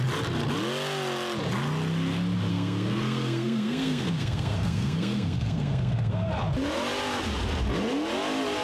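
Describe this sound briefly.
Rock bouncer buggy engines revving hard.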